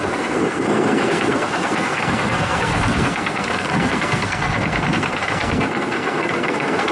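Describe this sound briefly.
Caterpillar 963C track loader driving with a loaded bucket: the diesel engine running under load with the steel tracks clattering continuously.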